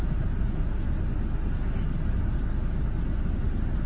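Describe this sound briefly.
Steady low rumble heard from inside a car's cabin: the car's engine and road noise.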